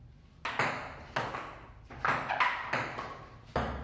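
Table tennis rally: the ball being struck by paddles and bouncing on a wooden table, a run of about five sharp, briefly ringing clicks less than a second apart.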